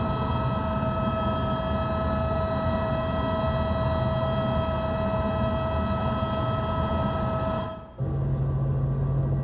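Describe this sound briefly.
Soundtrack of short promotional video clips played over the lecture hall's speakers.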